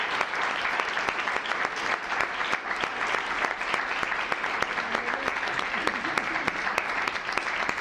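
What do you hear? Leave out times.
Audience breaking into applause all at once and keeping up dense, steady clapping, with a voice or two faintly among it.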